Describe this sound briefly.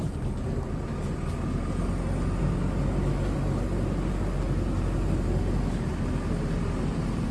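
Heavy diesel engines running, mainly a JCB 3DX backhoe loader's, with the engine note shifting in pitch and level several times.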